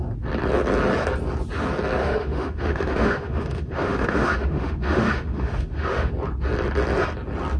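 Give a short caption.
Chewing a mouthful of dry Argo corn starch.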